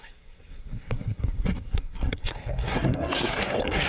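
Water splashing and churning close to the microphone, with scattered knocks. It grows louder and hissier about three seconds in.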